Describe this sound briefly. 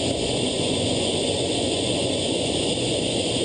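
Steady jet engine and airflow noise heard inside a navy jet fighter's cockpit, holding an even level throughout.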